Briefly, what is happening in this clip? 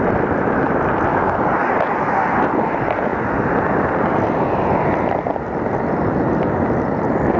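Wind buffeting the microphone of a camera on a moving bicycle: a steady, loud rushing noise.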